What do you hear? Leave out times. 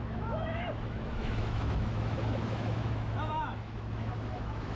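Steady rush of water flowing down an open water slide into its splash pool.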